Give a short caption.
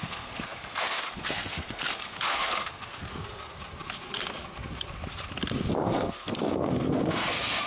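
A 1/5-scale electric RC buggy with a brushless motor on a 4S LiPo is driving on dirt. The motor and drivetrain whine rises and falls with the throttle over the scrabble of tyres on loose dirt.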